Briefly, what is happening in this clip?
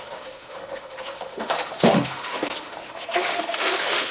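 Water poured from a dipper over a soiled cloth diaper held in a toilet bowl, splashing into the bowl as the poop is rinsed off.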